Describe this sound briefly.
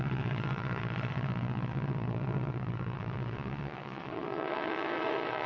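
EMD SD20 diesel locomotive passing.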